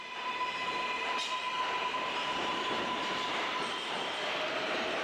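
New York City subway train running through a tunnel: a loud, steady rush of wheel and rail noise with a high steady squeal, which is replaced by a lower-pitched tone about three and a half seconds in.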